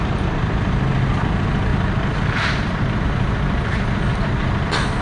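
Steady low rumble of road traffic, with a short hissing burst about halfway through and a sharp click near the end.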